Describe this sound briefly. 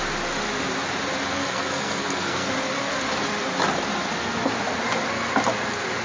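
A steady hiss of water-like noise, as from rain or splashing water.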